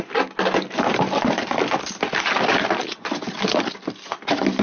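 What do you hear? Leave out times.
Cardboard box being cut open and unpacked: a box cutter slitting the tape, cardboard flaps and packing pieces handled, and plastic wrap crinkling. The result is a busy, irregular run of rustles, scrapes and knocks.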